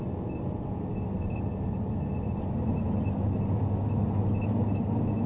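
Diesel engine of a MAZ Zubr truck crane running steadily on the road, a low, even hum that grows a little louder about halfway through.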